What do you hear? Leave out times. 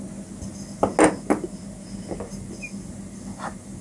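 Small metal scissors cutting acrylic yarn.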